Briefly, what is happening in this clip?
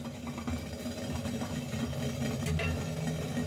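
A perforated steel spatula scraping softly on a steel mesh steaming strainer as steamed lentil dumplings are lifted off.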